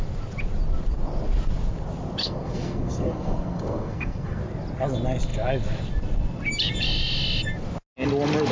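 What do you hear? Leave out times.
A driver striking a teed golf ball.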